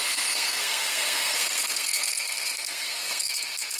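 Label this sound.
bandsaw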